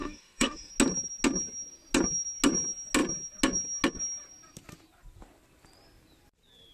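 Hammer striking a wooden plank: about nine sharp blows, roughly two a second, stopping about four and a half seconds in.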